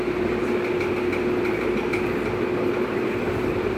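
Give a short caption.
A steady mechanical hum with one constant low tone, and a few faint clicks.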